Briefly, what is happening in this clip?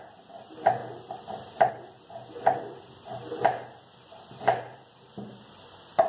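Kitchen knife chopping potato on a wooden cutting board.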